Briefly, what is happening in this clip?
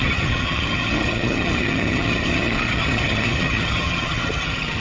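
Massey Ferguson quad bike's engine running while riding, close to the microphone.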